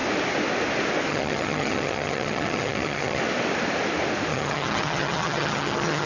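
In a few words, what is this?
running water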